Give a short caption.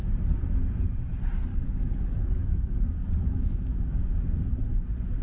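Vehicle running: a loud, steady low rumble.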